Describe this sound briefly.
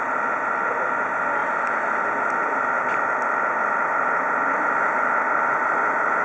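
Radio-controlled model ship Absolon under way, giving a steady engine hum from its sound module and drive that grows gradually louder as it approaches.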